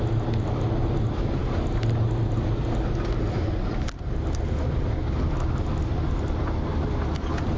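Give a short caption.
Minibus engine and road noise heard from inside the cabin, a steady drone.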